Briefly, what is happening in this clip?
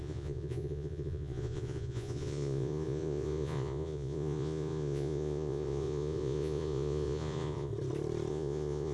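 A pit bike's single-cylinder engine running through a straight-pipe exhaust with no muffler, very loud, accelerating from a standstill.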